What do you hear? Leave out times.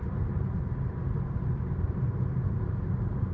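Cabin noise of a 2019 Audi Q3 35 TFSI S tronic at highway speed, about 90 to 120 km/h: a steady low road and engine rumble with a thin, steady whistle running through it. This is the excessive wind whistle the owner reports above 65 km/h.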